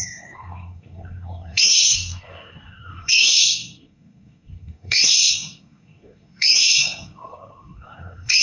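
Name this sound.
lovebird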